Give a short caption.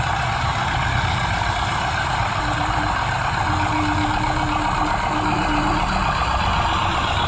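The small diesel engine of a miniature concrete mixer model running steadily.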